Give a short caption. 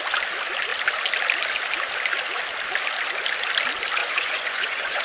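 Aquarium air bubbles bubbling in water, steady and unbroken, with many small pops and short rising blips.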